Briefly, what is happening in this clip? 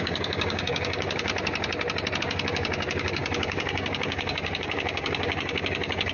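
Engine of a small outrigger fishing boat running steadily under way, a rapid, even chattering beat of exhaust pulses over a low hum.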